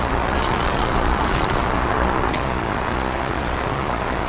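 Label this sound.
traffic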